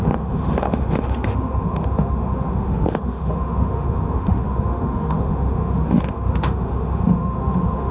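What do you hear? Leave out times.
Fishing boat's engine running steadily, a low rumble with a constant hum, under wind and water noise. Scattered light clicks and knocks sound throughout.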